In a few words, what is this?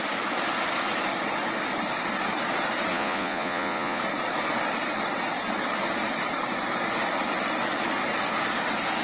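waterfall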